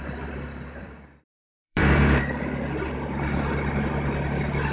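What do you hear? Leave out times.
Diesel engine of a dump truck loaded with soil running steadily as the truck pulls away.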